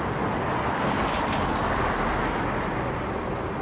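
A car passing along a street: its tyre and road noise swells to a peak about one and a half seconds in, then fades away.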